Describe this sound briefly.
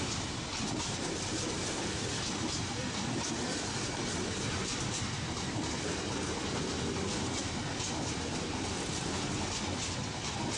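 Freight train of GBRf bogie hopper wagons rolling steadily past, a continuous rumble with the wheels clattering and clicking on the track.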